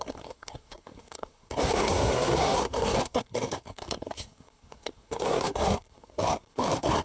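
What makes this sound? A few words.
sewing machine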